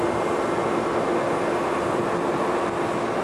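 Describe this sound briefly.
Steady drone of a ferry's engines and deck machinery, with a constant low hum tone running through it.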